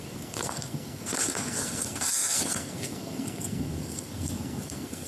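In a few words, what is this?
paper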